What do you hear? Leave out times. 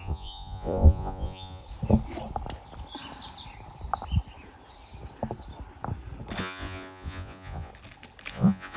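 Knocks and handling sounds of things being set down on a wooden table.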